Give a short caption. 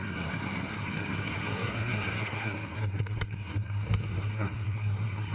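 Electric drive motor and drivetrain of a Power Racing Series kart (a rebuilt Power Wheels ride-on) running at speed. Its whine climbs in pitch several times as it accelerates out of turns and drops as it slows, over a steady low hum.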